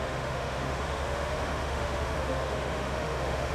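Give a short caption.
JCB backhoe loader's diesel engine running steadily while the front bucket pushes soil.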